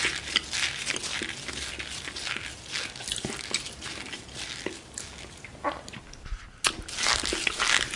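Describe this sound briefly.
Greaseproof paper and a cardboard pizza box crinkling and crackling as they are handled.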